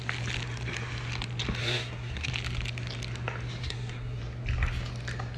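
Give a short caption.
Soft rustling and scattered light clicks of a hand rubbing a Pembroke Welsh corgi puppy on a fleece blanket, over a steady low hum.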